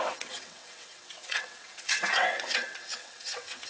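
Screwdriver working on the screws of an inverter's circuit board and aluminium heat sink: a few small metal clicks and scrapes, with one sharper metallic clink about two seconds in that rings briefly.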